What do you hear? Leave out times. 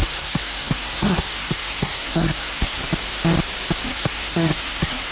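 Heartbeat sounds.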